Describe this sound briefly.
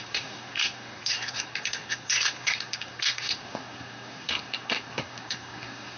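Hand screwdriver backing small screws out of a solar power bank's plastic case and circuit board.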